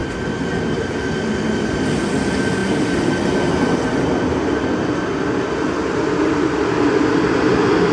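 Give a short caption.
Electric passenger train running through the station on the main line.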